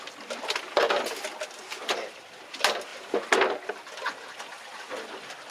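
Irregular knocks and thuds on a boat deck as a yellowtail (buri) is handled and killed with a knife and a wooden-handled tool during ikejime.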